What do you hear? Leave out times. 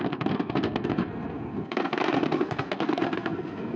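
Aerial fireworks display.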